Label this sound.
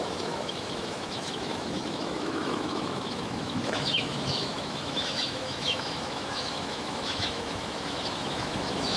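bird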